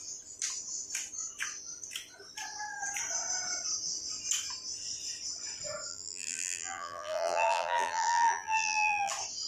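A rooster crowing, one long call of about two seconds starting about seven seconds in, with shorter calls earlier. Over it come sharp clicks and smacks of someone eating by hand, the loudest about halfway through.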